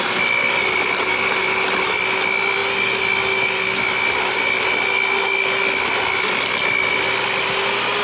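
Electric hand mixer running steadily at one speed, its beaters working eggs into creamed butter and sugar for pound cake batter. Near the end it is switched off, and the whine drops in pitch as the motor winds down.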